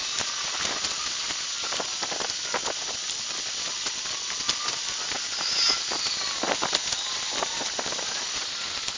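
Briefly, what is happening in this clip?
Shallow sea water lapping and splashing around hands and a knife as a fish is cleaned at the water's edge.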